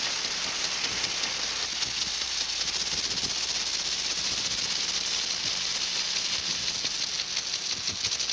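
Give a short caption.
Impact sprinklers on an overhead irrigation line spraying water: a steady hiss with a fast, rattling tick.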